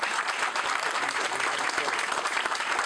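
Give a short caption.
Crowd applauding: many people clapping steadily and densely, swelling up just before and keeping on without a break.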